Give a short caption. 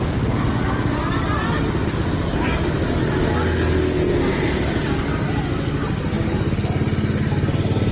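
Motor scooter engine running in street traffic, with voices in the background.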